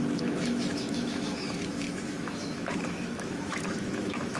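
Water sloshing and dripping as a hand swishes a radish around in a plastic basin of water, with a few sharp drips and splashes in the second half.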